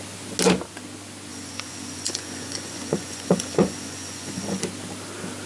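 Small screwdriver prying and scraping at an LED module glued into a garden spotlight housing. There is a sharp click about half a second in, the loudest sound, then a few lighter clicks a couple of seconds later as the tip works around the edge, against glue rather than screws.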